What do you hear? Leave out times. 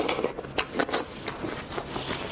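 A person eating meat off a spicy lamb's head, picked up close by a clip-on microphone: wet chewing, sucking and lip-smacking with many irregular sharp clicks.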